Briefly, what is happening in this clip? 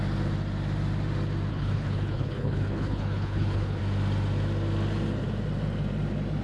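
Engine of a 3-ton ride-on road roller running steadily as the roller drives.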